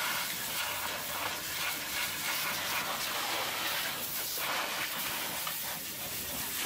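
Hot-water pressure washer lance spraying onto the greasy steel chassis and components of a semi-truck tractor. The jet hisses steadily, its sound swelling and fading slightly as the spray moves over the parts.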